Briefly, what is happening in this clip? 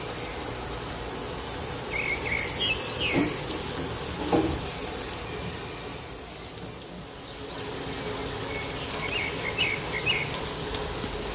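Hot oil sizzling steadily as sweet potato sticks deep-fry in a pan.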